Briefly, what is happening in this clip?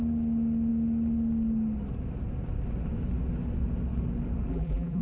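Car engine and road noise heard from inside the cabin.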